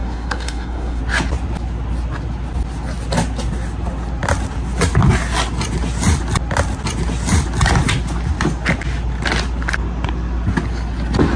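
A cardboard box and its packing being handled during unboxing: irregular rustling, scraping and tapping as the flaps are opened and a moulded pulp insert is lifted out.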